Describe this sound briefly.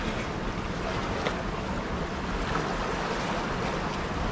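Steady rush of a fast, turbulent river.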